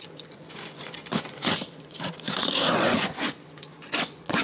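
Cardboard shipping box being opened: strong packing tape cut and pulled with a box cutter. A longer tearing, ripping noise comes about two and a half seconds in, among scattered sharp clicks and knocks of the cardboard being handled.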